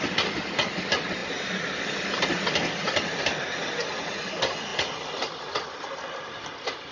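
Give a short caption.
Steam-hauled passenger train passing close by, its wheels clicking over the rail joints.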